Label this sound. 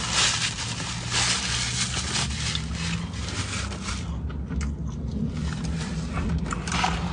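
chewing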